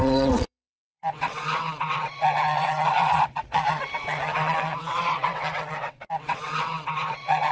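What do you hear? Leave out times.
Cattle mooing.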